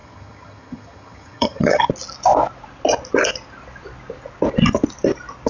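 Close-up chewing of a mouthful of spicy instant noodles: short wet mouth sounds in clusters, starting about a second in, pausing, then again near the end.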